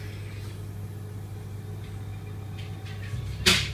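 Steady low electrical hum of reef-aquarium pumps, with two sharp knocks in the last half second.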